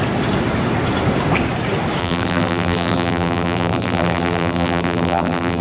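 Steady rush and splashing of swimming-pool water, stirred by kicking mermaid-tail fins.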